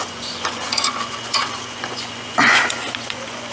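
Scattered light clicks and taps of a combination wrench on an oxygen-sensor socket as the new sensor is snugged down in a cramped engine bay, with one louder clatter about two seconds in, over a faint steady hum.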